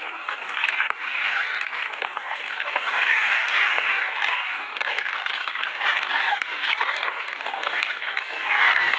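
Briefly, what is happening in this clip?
Sea water rushing and sloshing against a small outrigger boat in choppy water, a steady hiss dotted with many small splashes.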